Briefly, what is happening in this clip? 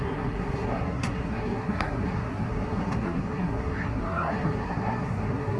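Steady cabin noise inside an Airbus A320 on approach.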